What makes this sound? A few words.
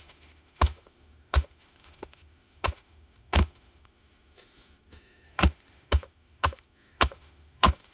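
wood chopping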